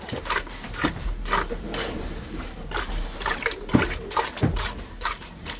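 Milk squirting from a cow's teats into a metal bucket during hand milking, in a steady rhythm of about three squirts a second.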